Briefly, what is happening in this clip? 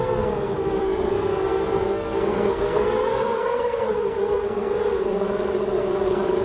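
ZMR250 mini quadcopter's brushless motors and propellers whining in flight, heard from the onboard camera, the pitch wavering up and down as the throttle changes. A thin steady high-pitched tone runs underneath.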